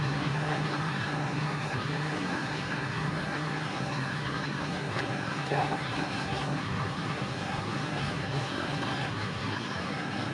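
Walk-behind tractor's small engine running steadily under load as the machine cuts a trench through soil.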